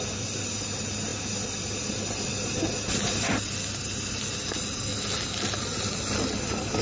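Handheld gas torch hissing steadily as it heats a small crucible of molten metal for casting. There are a couple of light knocks about three seconds in as the crucible is lifted and tipped into the mould.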